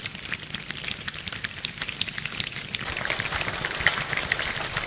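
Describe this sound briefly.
A group of people imitating rain without water.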